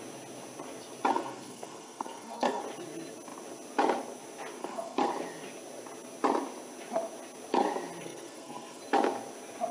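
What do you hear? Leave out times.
Tennis ball struck back and forth by racquets in a long baseline rally.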